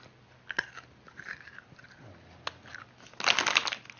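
Plastic snack wrapper crinkling loudly as it is picked up and handled, starting about three and a half seconds in, after a few faint clicks and taps.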